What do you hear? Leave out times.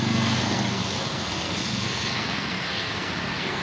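Road traffic on a wet road: car and motorbike engines passing, with a hiss of tyres on wet asphalt.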